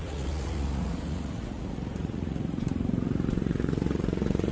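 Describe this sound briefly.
Motor vehicle engine noise: a continuous low hum that swells and fades.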